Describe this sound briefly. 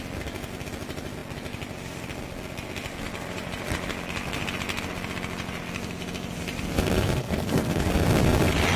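Chainsaw idling steadily.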